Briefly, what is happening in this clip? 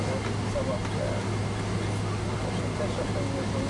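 Steady low hum inside a Boeing 777-200 airliner cabin as the plane taxis after landing, with indistinct passenger chatter underneath.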